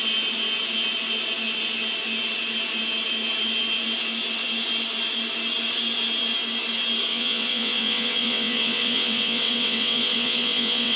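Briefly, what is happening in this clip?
Philco stand mixer's electric motor running steadily, beating cake batter, with a steady whine.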